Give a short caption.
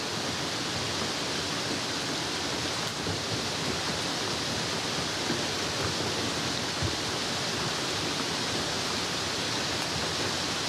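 Steady rain falling, an even dense hiss with faint scattered patters.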